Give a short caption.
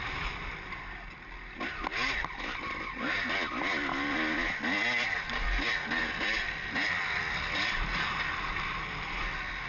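Honda CR250 two-stroke motocross bike ridden hard on a dirt track, its engine revving up and down through the gears, with wind noise over the microphone.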